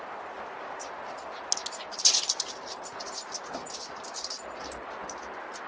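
A cockapoo's and a vizsla's claws clicking and scrabbling on stone patio paving as the dogs run. The clicks are quick and scattered and come in a dense, loud cluster about two seconds in, over the steady hiss of a security camera's microphone.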